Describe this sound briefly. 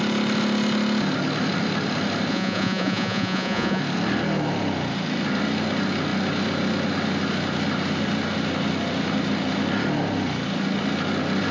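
1970 Evinrude Skeeter snowmobile's two-stroke engine running on a stand while it warms up before a carburettor mixture adjustment. It holds a steady note for most of the time.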